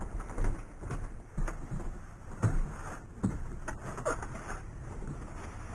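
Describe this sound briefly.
Scattered light knocks and rustling over a low rumble: footsteps, a plastic bag being handled and the camera being carried through a sailboat's wooden cabin.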